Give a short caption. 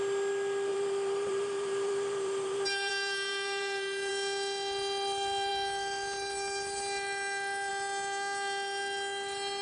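Table-mounted router spinning a 3/8-inch roundover bit, a steady high whine, while a plywood panel's edges are fed past the bit to round them over.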